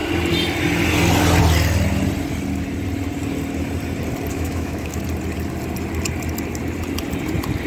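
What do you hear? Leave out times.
Roadside traffic: three vehicles pass one after another over a steady engine hum.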